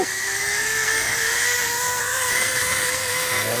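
A zip line trolley's pulleys running fast along the steel cable: a steady whine that rises slightly in pitch during the first second and then holds, under a hiss of rushing air. A rider's drawn-out shout breaks off right at the start.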